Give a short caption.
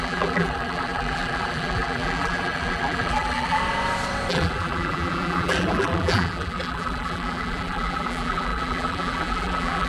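Baumkuchen spit oven running.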